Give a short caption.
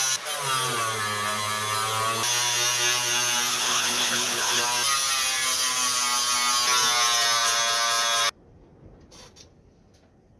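Electric angle grinder with a flap disc grinding the welded edges of a sheet-steel box: a steady high motor whine with a grinding hiss.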